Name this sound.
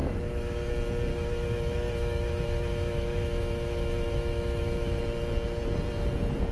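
moped engine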